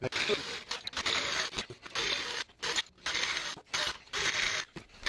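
Electric drill with a large twist bit cutting out the spot welds of a steel idler pulley, the motor and the bit grinding through the metal in short bursts that break off and start again many times.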